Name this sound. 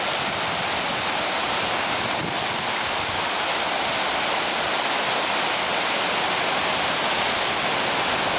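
waterfall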